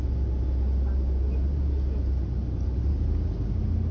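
A city bus in motion, heard from inside the cabin: a steady low engine and road rumble. The low drone shifts slightly about two and a half seconds in.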